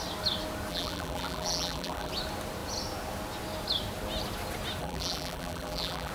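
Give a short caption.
Birds chirping: short high calls repeating throughout.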